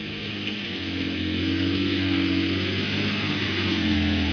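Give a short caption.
1988 Nissan Pathfinder's engine running at low revs under load as the lifted 4x4 crawls through a hole in a dirt trail, its note rising and falling gently with the throttle. A steady high hiss runs under it.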